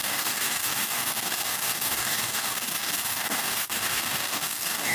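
Spinach and cherry tomatoes sizzling in a frying pan in a soy-sauce and meat-juice liquid: a steady frying hiss.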